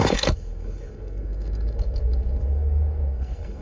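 A few sharp knocks and rustles from a phone being handled and repositioned, then a low steady rumble of the car heard inside the cabin, which swells about two to three seconds in.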